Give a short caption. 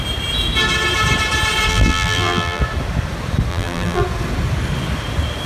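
Horn of a D10H diesel locomotive sounding a series of short and long blasts on one steady pitch, over steady street traffic noise.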